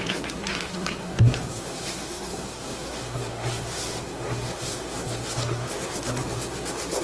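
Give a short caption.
Cloth rubbing and wiping over the casing and grille of a mini guitar amplifier, faint and continuous.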